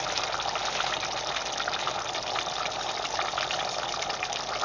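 Pot of egusi soup simmering on the stove: a steady soft bubbling with a fine crackle.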